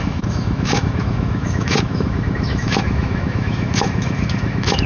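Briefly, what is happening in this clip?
Cleaver chopping long beans on a thick wooden chopping block.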